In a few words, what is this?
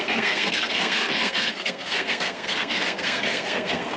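ice scraper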